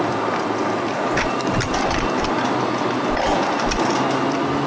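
Hand-swung level-crossing barrier gates being moved and closed, with a few sharp clanks, the loudest about three and a half seconds in, over a steady hiss.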